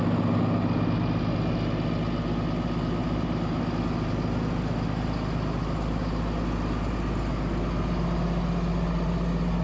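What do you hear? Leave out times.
Diesel engine of a 2018 International 4300 box truck idling steadily.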